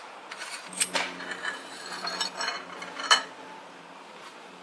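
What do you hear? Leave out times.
Metal clicks and scraping as the threaded headset of a 1970s Motobecane Mirage Mixte is taken apart by hand: the locknut, washer and adjustable cup are unscrewed and lifted off the head tube.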